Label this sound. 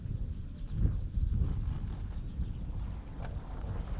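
wind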